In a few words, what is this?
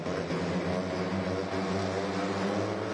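motorcycle engine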